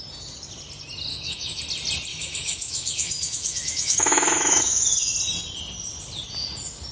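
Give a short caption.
Birdsong from a bird video for cats playing on a TV: rapid high chirps and trills from small songbirds.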